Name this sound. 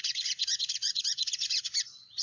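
sunbird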